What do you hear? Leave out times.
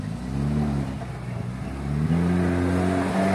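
UAZ off-road vehicle engines labouring through deep mud.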